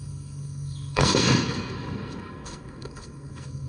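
A single rifle shot about a second in, a sharp crack fired into a ballistic gel block, dying away in an echo over about a second. A few faint ticks follow.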